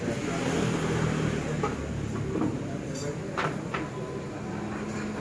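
Sharp metal clinks and knocks of a ladle and lids against large aluminium cooking pots, several of them through the middle, over a steady low rumble.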